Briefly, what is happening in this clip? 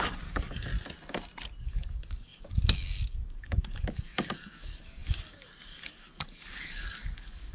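Spinning reel and rod being worked while jigging from a plastic kayak: scattered small clicks and knocks of the reel and of gear against the hull, with a couple of short rushing noises.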